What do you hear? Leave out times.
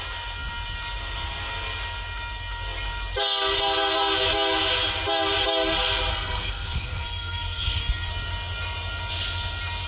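Air horn of an approaching Union Pacific diesel freight locomotive.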